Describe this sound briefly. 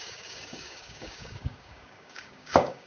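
A cleaver chopping bok choy stems on a wooden chopping block.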